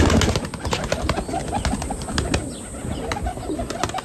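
Pigeons' wings flapping: a quick run of sharp claps in the first half-second, then scattered fainter flaps.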